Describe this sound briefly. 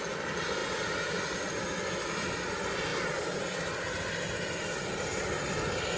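Helicopter sitting on a superyacht's helideck with its turbine engines running: a steady whine that slowly rises in pitch.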